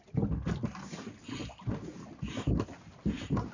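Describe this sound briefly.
Foot-operated bellows pump being stepped on repeatedly, each stroke a thump and a breathy whoosh of air pushed through its hose into an inflatable dinghy.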